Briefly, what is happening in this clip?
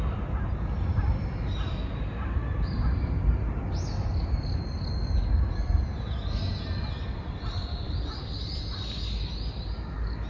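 Several small birds chirping and calling, many short overlapping chirps throughout, over a steady low background rumble.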